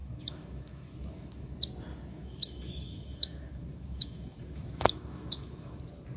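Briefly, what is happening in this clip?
Newly hatched cockatiel chick peeping.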